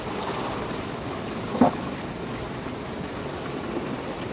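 Steady rush of running water, with one brief louder sound about two seconds in.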